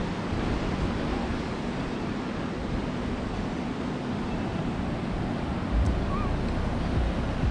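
Ocean surf breaking in a steady wash of waves, with wind rumbling on the microphone, stronger from about six seconds in.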